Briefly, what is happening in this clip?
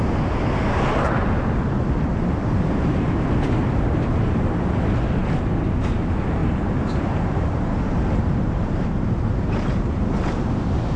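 City bus driving along a road: a steady low rumble of engine and tyres.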